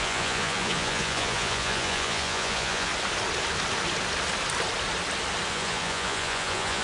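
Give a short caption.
Steady rushing of a creek's flowing water.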